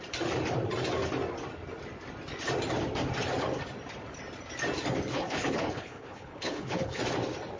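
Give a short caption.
Mechanical power presses stamping small steel parts.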